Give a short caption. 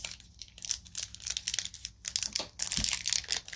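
A crimped candy wrapper being torn open and crinkled around a piece of chocolate bark.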